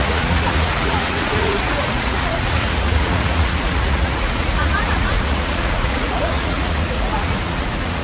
Lausanne Ouchy, Treffpunkt See und Brunnen
Treffpunkt Chill und Essen und Musik und typisch Welschland, französisch ist einfach sinnlich